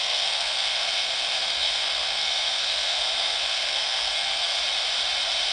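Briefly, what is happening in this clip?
Steady hiss of an FM ham radio receiver with its squelch open, tuned to the ISS downlink while the station is not transmitting; it comes in suddenly as the astronaut unkeys.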